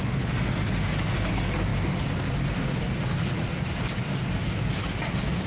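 Paper wrapping and a thin plastic bag crinkling as they are handled, strongest in the second half, over a steady low background rumble.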